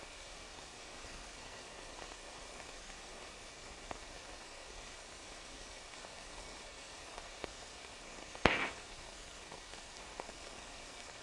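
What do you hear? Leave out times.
Steady hiss and static with a few sharp clicks and pops, typical of an old film soundtrack running with no programme sound.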